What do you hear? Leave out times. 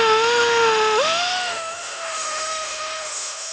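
Die grinder with a burr cutting into the exhaust port of a cast-iron Pontiac 6X cylinder head, opening the port out to a scribed template. It makes a high whine that wavers in pitch as the burr bites.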